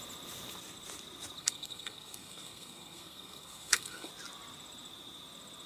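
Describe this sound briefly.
Insects trilling steadily at a high, even pitch, with light rustling and two sharp clicks.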